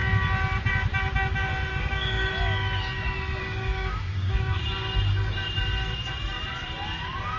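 Car horns sounding in long held blasts over the rumble of slowly passing car engines, with siren-like wails rising and falling over them, the last one climbing near the end.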